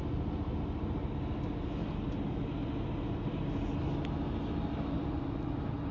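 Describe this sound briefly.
Steady road and engine noise inside a car's cabin while cruising on a wet, snowy highway. The drone holds even throughout.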